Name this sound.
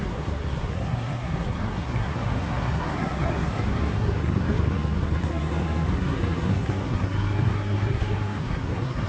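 truck engine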